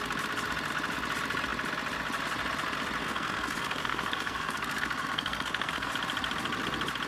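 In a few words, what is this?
tractor engine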